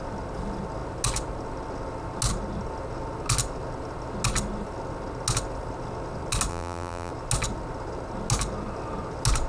Sound effects > Objects / House appliances
CMPTKey-Blue Snowball Microphone, CU Caps Lock Nicholas Judy TDC
Pressing a caps lock button on a keyboard.
button, keyboard, foley, Blue-Snowball, Blue-brand